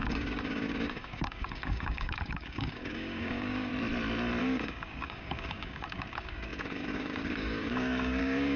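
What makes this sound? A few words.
motorcycle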